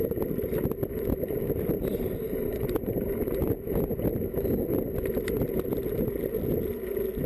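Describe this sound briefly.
Steady rumbling wind noise buffeting the microphone of an action camera mounted on a moving road bicycle, mixed with rolling road noise.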